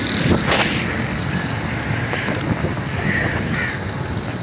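Crows cawing a few short times in the second half, over a steady low outdoor rumble.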